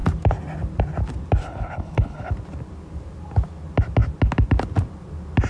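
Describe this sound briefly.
Stylus tapping and scratching on a tablet's glass screen while writing out mathematics by hand.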